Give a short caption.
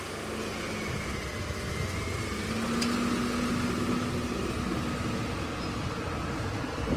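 Peterbilt 320 front-loader garbage truck running on compressed natural gas.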